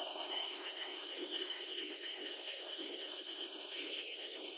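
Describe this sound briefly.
Steady, high-pitched drone of an insect chorus, unbroken and even in level throughout.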